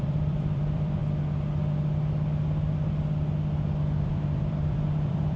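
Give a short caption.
Diesel railcar engine running steadily with a constant low drone, no clear change in pitch or speed. The recording is overloaded and distorted by a microphone set too hot for the loud surroundings.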